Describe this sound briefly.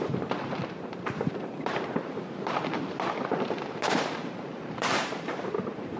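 Fireworks and firecrackers going off continuously: a dense, irregular crackle of bangs and pops.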